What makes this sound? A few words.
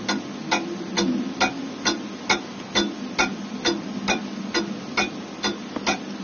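clock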